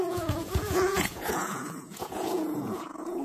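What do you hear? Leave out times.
Toy poodles growling in long bouts as they play tug-of-war over a cloth toy, with a few short pauses.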